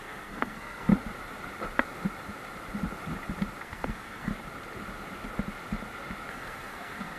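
Dull, irregular thumps and knocks of an inflatable whitewater raft and its paddle riding through rapids, about a dozen over several seconds with the sharpest about half a second in, over a faint steady rush of water.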